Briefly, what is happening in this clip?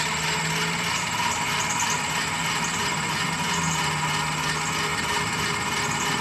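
Paillard clockwork fan's spring motor running with a steady faint whir and hum as the blade spins.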